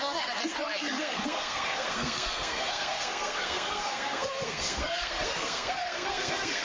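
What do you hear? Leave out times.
Boxing arena crowd shouting and whooping, with repeated sharp thuds from the ring as the boxers trade punches and clinch.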